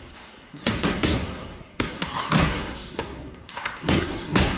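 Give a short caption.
Boxing-glove punches landing on a water-filled heavy bag: quick combinations of sharp slaps.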